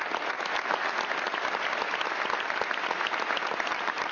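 Audience applauding: a dense patter of many hands clapping at once.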